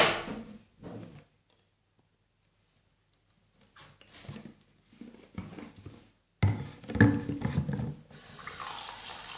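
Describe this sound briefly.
A plastic shampoo bottle handled, with a few knocks and rustles.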